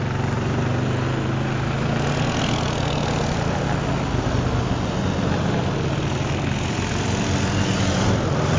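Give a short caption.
ATV engine revving up and down as the quad spins and drifts on snow-covered ice, swelling louder several times, with rushing noise as it slides.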